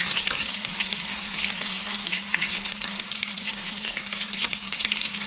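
Battered grouper strips shallow-frying in hot oil in a nonstick skillet: a steady sizzle of fast, dense crackling pops. A steady low hum runs underneath.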